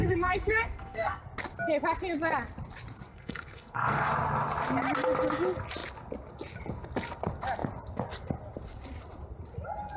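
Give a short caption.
Sharp knocks now and then.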